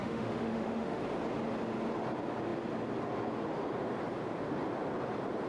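Subway train noise at a station platform: a steady, loud rush and rumble, with a low hum that fades out about half a second in.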